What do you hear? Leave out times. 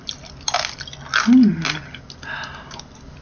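Close-up chewing of a strawberry tanghulu: the hard, glassy sugar shell cracks and crunches between the teeth in irregular bursts, with juicy fruit chewing between them.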